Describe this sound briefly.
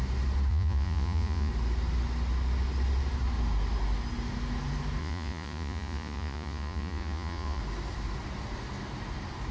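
City road traffic.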